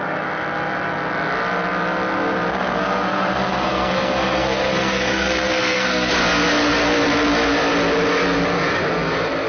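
Several Cracker Box racing boats' V8 engines running flat out as the boats race past, growing louder to a peak a little past the middle and then easing off.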